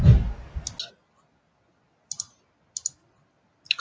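Computer mouse clicking: a few short, sharp clicks, mostly in pairs a split second apart, about two and three seconds in.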